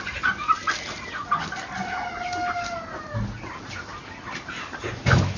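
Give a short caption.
A flock of broiler chickens clucking and giving short falling calls.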